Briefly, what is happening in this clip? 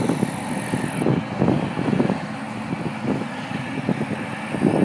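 Claas Lexion 660 combine harvester running steadily while threshing, heard across the field.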